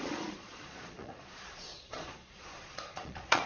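Cardboard box and packaging being handled: rustling and rubbing, with small knocks and one sharp, loud knock a little over three seconds in.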